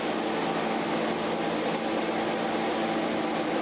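Steady fan noise: an even hiss with a low, constant hum underneath.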